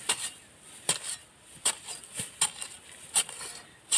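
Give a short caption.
Iron digging bar striking and levering into packed soil to open a rat burrow.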